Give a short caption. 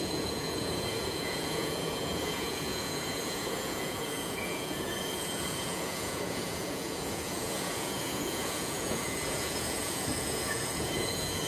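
New York City subway 3 train running through the tunnel, with a steady loud rumble of wheels on rails.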